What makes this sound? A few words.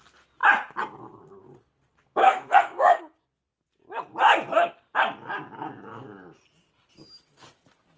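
dog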